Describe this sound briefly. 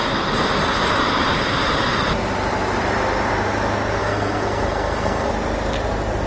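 Steady rushing noise of a large fuel fire burning in railway tank cars. After a cut, more fire noise overlaid by a steady high whine.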